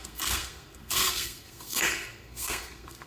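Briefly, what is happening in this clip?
Kitchen knife slicing half a red onion on a wooden cutting board.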